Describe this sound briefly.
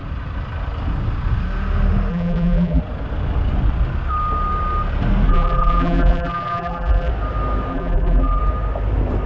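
Heavy diesel machine running, with its reversing alarm beeping at an even pace in two runs.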